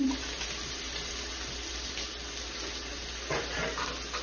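Meat frying on an electric tabletop grill plate: a steady sizzling hiss, with a few faint short clicks about three and a half seconds in.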